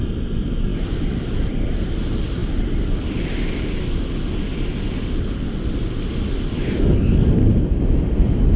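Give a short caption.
Airflow buffeting the camera microphone in flight under a tandem paraglider.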